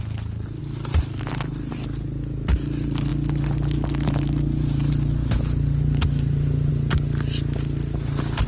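A digging tool chopping into forest soil and dry leaf litter: about six sharp, irregular strikes with crackling of dry leaves, over a steady low hum.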